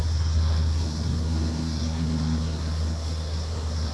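A small engine running steadily, a low, even hum.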